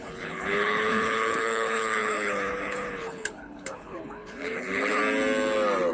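A cow mooing twice: a long call of about three seconds, then a second long call starting near the end.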